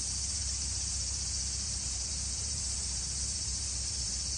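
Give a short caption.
Steady high-pitched chorus of insects.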